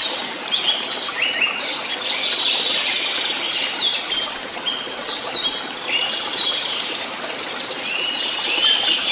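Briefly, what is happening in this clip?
Many songbirds chirping and trilling at once, a dense chorus of short, quick notes over a steady background hiss.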